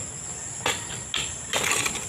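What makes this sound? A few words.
hoe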